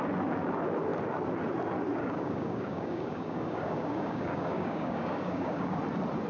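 Jet engines of a B-52 bomber in flight: a loud, steady rushing roar with no clear tone.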